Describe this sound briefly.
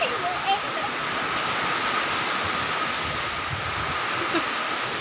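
Heavy rain and strong wind of a storm, a steady dense rushing hiss.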